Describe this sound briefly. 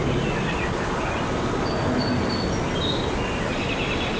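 Outdoor ambience: a steady background hiss with birds chirping now and then, including two runs of quick, falling chirps.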